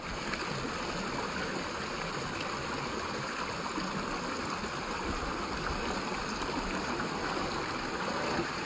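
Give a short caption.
Shallow stream water rushing over rocks, with the faint whine of RC rock crawlers' electric motors and gears as they climb.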